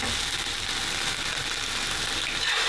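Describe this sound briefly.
Ground chicken and an egg frying with a steady sizzle in a nonstick pan, stirred with a silicone spatula that scrapes and knocks against the pan now and then.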